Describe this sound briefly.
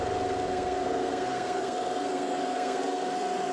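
Bridgeport EZ Trax CNC mill running, its spindle giving a steady whine as a 3/4-inch four-flute high-speed-steel end mill interpolates a combustion chamber in an air-cooled VW cylinder head.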